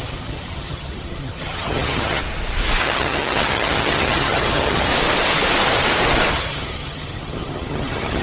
山水沙灘, Magong City - At the beach
At the beach, Sound of the waves
Zoom H6 Rode NT4